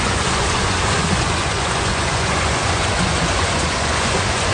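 Steady rushing of a high, swollen river flowing past the bank.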